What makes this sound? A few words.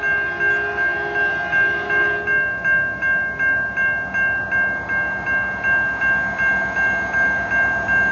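level crossing bell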